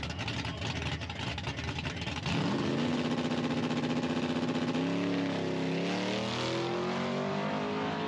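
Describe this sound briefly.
Fox-body Ford Mustang drag car's engine at the starting line. It runs loud and rough.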